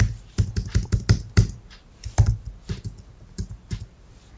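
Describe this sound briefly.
Typing on a computer keyboard.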